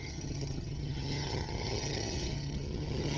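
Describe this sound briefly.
Engines of radio-controlled 3D aerobatic model airplanes buzzing in flight, their pitch rising and falling constantly as the throttle changes through the manoeuvres.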